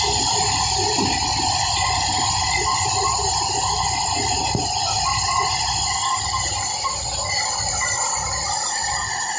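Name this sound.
corn sheller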